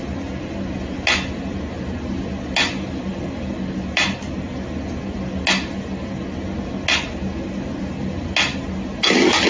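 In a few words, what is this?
metronome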